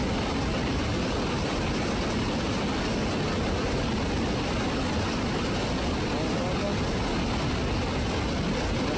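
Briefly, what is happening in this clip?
Loud, steady rushing of water at a waterfall.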